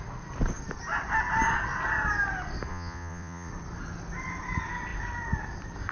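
A rooster crowing twice, the first crow about half a second in and a second, fainter crow about halfway through, over the crunch of footsteps in grass.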